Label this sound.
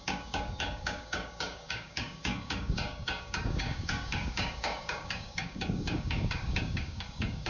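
hammer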